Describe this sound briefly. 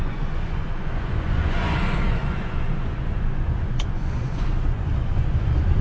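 Heavy recovery truck's diesel engine and road noise heard from inside the cab, a steady low rumble as it tows a loaded 26-tonne dustcart through slow city traffic.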